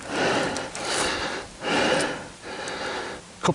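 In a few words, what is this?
breathing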